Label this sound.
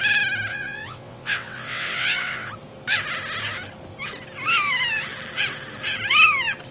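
puppy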